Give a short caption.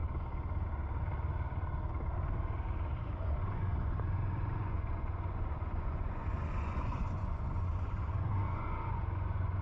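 Honda CG 150 Fan motorcycle's single-cylinder engine running steadily while riding, with the empty, light top box banging about on its rack.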